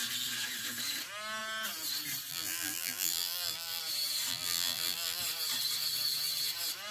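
Dremel Stylo rotary tool spinning a small flap sanding disc against hardwood, a steady high whine and hiss whose pitch wavers up and down as it works. A sharp thump comes near the end.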